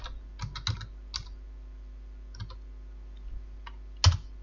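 Computer keyboard being typed on: a quick run of keystrokes in the first second and a half, a few scattered key taps after that, and one louder key strike near the end.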